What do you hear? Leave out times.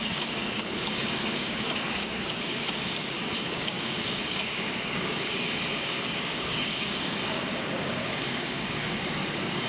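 Bottle filling and capping line running steadily: slat-chain conveyors carrying filled plastic juice bottles through the capping machine.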